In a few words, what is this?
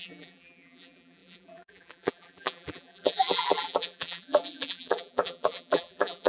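mortar and pestle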